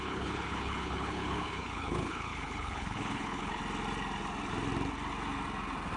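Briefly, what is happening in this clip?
Mini tractor's small engine running steadily as the tractor drives through mud.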